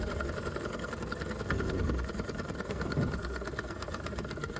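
Small model steam engine running with a fast, even chuffing rhythm over a steady low rumble, its hydrogen gas flame being turned down at the valve, which serves as its throttle, to slow it.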